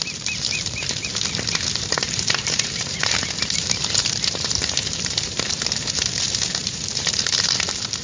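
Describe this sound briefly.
Fire burning through dry grass and brush: a dense, steady crackling of burning vegetation with sharper pops scattered through it.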